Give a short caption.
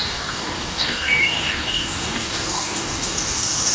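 Recorded forest ambience with birdsong played from a nature-sounds app: many short bird chirps and whistles over a faint steady hiss.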